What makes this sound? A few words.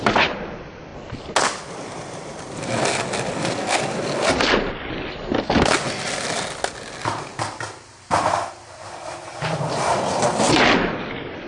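skateboard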